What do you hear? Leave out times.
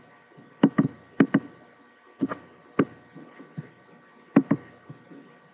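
Computer mouse clicking: about a dozen sharp clicks spread unevenly, several in quick pairs.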